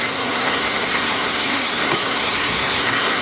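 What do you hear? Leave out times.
Engine of the vehicle carrying the camera, running steadily under wind and road noise.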